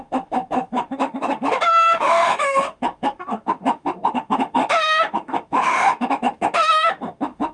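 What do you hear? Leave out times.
Chickens clucking and squawking in quick repeated runs.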